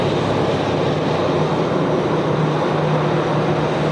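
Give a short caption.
Jet engines of an Airbus A320-family airliner, running loud and steady as it rolls along the runway.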